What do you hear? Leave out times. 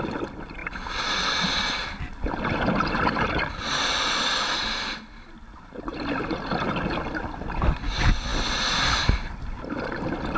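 Scuba diver breathing through a regulator underwater, steady and rhythmic.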